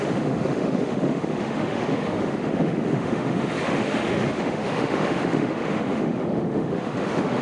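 Sea waves breaking and washing on the shore in a continuous rushing wash, swelling about halfway through, with wind buffeting the microphone.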